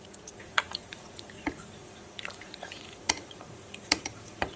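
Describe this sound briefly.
Kitchen clatter of a glass lid and metal serving utensils knocking against a slow cooker's ceramic pot and a plate.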